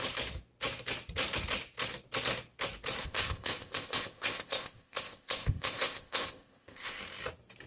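A manual typewriter typing a quick, uneven run of sharp key strikes, about four to five a second, followed near the end by a short rasping sound.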